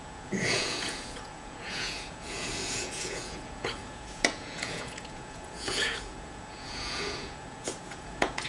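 Soft breathy puffs and rustling from a man signing, his hands brushing together and against his shirt, with a few light clicks between them, in irregular bursts of about half a second.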